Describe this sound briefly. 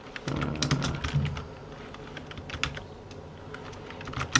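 Typing on a computer keyboard: irregular runs of key clicks with short pauses, as commands are typed at a terminal. A few brief low hums or murmurs from a person's voice come in between the runs.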